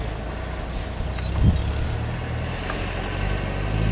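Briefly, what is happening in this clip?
Outdoor ambience: a steady low rumble of breeze.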